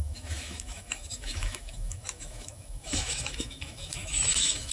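A plastic BMW key fob being handled and turned over in the fingers: scattered light clicks and soft rubbing of skin on the case, busier toward the end.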